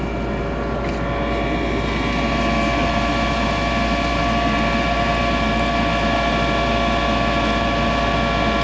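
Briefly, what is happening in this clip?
Engine running at a steady speed: a continuous drone of several held tones over a low rumble.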